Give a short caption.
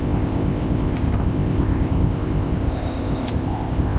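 Cruise ship's engines and machinery running.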